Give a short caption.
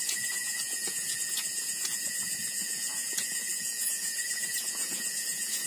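Night chorus of crickets (kuliglig), a steady high-pitched trilling. Faint clicks and knocks from eating at the table are scattered through it.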